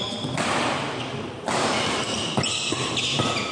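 Badminton rally: rackets strike the shuttlecock with sharp cracks, two clearest past the middle, and players' shoes squeak briefly on the court floor.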